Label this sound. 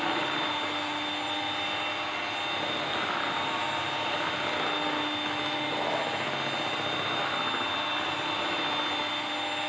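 electric mixer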